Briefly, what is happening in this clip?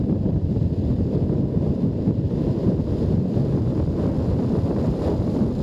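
Wind rushing over a helmet-mounted microphone on a Junak M12 Vintage 125 cc motorcycle cruising at road speed, with the engine running underneath. The low, steady rush holds evenly throughout.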